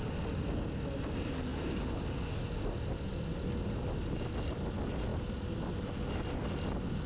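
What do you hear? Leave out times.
Honda CG 125's single-cylinder four-stroke engine running steadily while the motorcycle is ridden, with wind buffeting the microphone.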